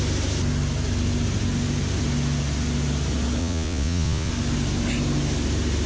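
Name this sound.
aircraft engine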